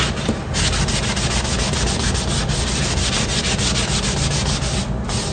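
A wad of paper towel rubbed briskly back and forth over a paper-covered cardboard journal cover, working wet ink into the collage, in quick even strokes several times a second that stop shortly before the end.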